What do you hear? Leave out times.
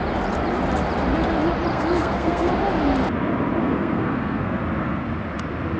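A Boeing 747-400 freighter's four jet engines rumbling on the runway after touchdown, with a wavering whine in the noise.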